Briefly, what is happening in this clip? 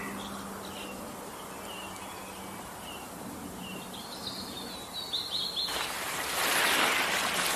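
Small birds chirping and twittering.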